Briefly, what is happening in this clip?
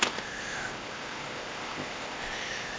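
Footsteps of a hiker on a stony, leaf-strewn mountain path, soft scuffs with a few sharp clicks of stones or twigs underfoot, over a steady rushing hiss.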